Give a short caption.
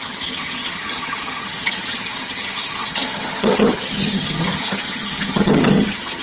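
Kitchen tap water running and splashing into a stainless steel sink as dishwasher filters are rinsed under it to wash out trapped food particles.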